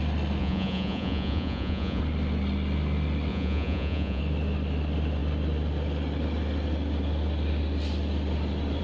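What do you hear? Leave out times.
A consist of WAG-7 electric locomotives standing together, giving a steady, loud running drone over a deep hum, with no change in pitch.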